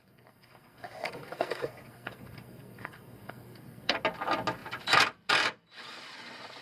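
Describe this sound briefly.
A 10 mm socket on a ratchet works the bolts that hold the truck's plastic underbody cover: bursts of ratcheting and metal-on-plastic scraping.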